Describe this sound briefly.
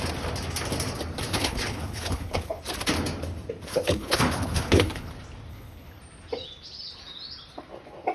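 Sparrowhawk flapping its wings hard against wire mesh in a panicked attempt to escape an enclosure.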